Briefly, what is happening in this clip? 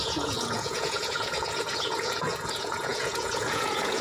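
Beef and potato curry sizzling and bubbling in a pot as it is stirred with a wooden spoon.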